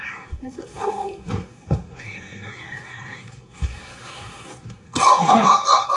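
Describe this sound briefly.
A burst of loud laughter.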